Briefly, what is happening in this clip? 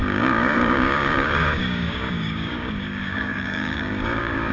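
Honda 250R motocross bike's engine revving hard, its pitch rising and falling repeatedly as the throttle is worked through the track's turns and straights, with air rushing over the helmet-mounted microphone.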